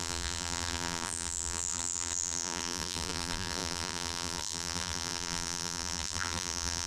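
A faint, high-pitched insect drone that steps down in pitch over a couple of seconds and then holds steady, with a few sharp clicks, the loudest about halfway through.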